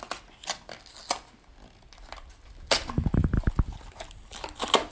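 Small cardboard toy boxes being torn open by hand: scattered crackles and tabs snapping, a burst of rapid ripping about three seconds in, and a few sharp snaps near the end.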